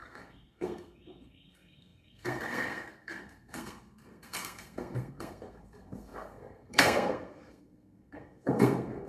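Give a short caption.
Cardboard shoebox being worked by hand: irregular knocks, taps and rustles as holes are made in its top and twine is threaded through and tied.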